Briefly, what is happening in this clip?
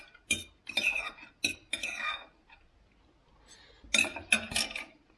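Knife and fork clinking and scraping on a dinner plate while food is cut: a quick run of about a dozen clinks and short scrapes, a pause.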